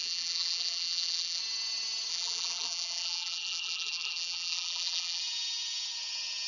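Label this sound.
toy motor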